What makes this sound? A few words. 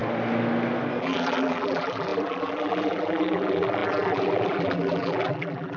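race car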